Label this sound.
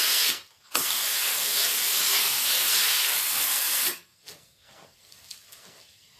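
steam iron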